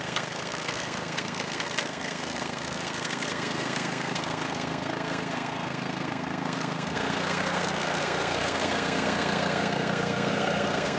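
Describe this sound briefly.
A mower's engine running steadily.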